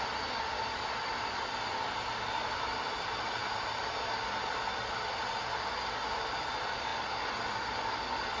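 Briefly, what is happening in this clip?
Rockwell 24-inch geared-head drill press running free with no workpiece, its motor and gearhead giving a steady mechanical hum.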